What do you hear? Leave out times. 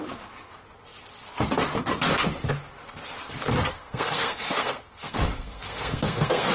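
Large cardboard shipping box being handled and moved: irregular scraping, rubbing and knocks of cardboard, coming in bursts with short pauses.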